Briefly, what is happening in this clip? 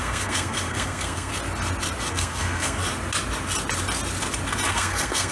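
Scissors cutting through a sheet of paper: a run of short, irregular snips as circles are cut out.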